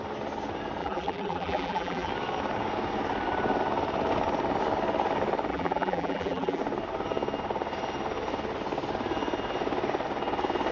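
PZL W-3 Sokol twin-turbine helicopter hovering, its main rotor beating steadily over the engines' whine, a little louder from about three seconds in.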